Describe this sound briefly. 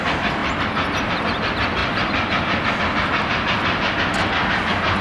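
Reading & Northern 2102, a 4-8-4 steam locomotive, working with a rapid, even chuff of exhaust beats that grows gradually louder as it approaches.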